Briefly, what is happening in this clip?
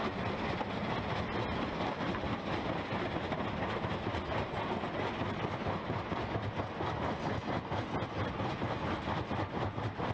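Primary jaw crusher running, breaking large blocks of stone between its jaws: a loud, steady mechanical din with a rapid, even pulsing.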